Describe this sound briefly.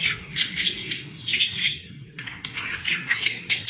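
Budgerigars chirping and chattering: many quick, high chirps and squawks in repeated clusters.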